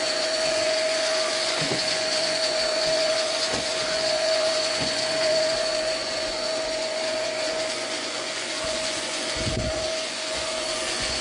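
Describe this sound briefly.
iwoly V600 corded stick vacuum's 500-watt motor running with a steady whine and rushing air while it vacuums cookie crumbs off the floor, with a few light knocks of the floor head.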